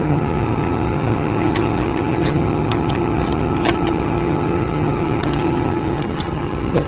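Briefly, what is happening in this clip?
Steady electrical hum of an LCD polarizer-removing machine running, with a few light knocks as a phone screen is handled on its metal lid.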